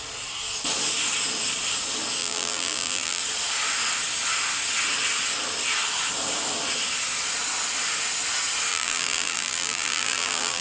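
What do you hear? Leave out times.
Sandblaster nozzle hissing steadily as fine Black Diamond abrasive blasts the last rust off a 1936 Ford truck hood's steel panel.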